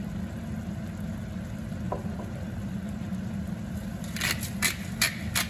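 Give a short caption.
Hand-twisted spice grinder mill grinding over a pan.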